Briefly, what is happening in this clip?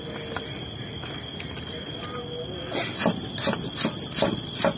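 Knife chopping onion: a few scattered chops.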